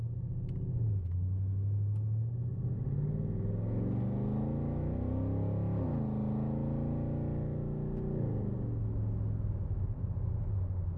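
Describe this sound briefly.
GM V8 with its Displacement on Demand system deleted, accelerating through the gears.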